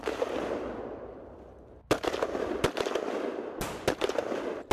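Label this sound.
gunfire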